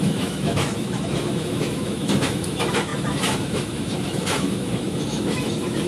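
Passenger train running, heard from inside the coach: a steady low rumble of the wheels on the track, broken by a scatter of short, sharp clacks, several of them close together in the middle.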